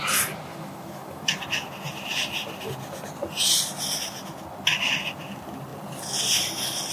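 Wooden graphite pencil scratching across paper in a series of short strokes as cursive letters are written, with brief pauses between strokes.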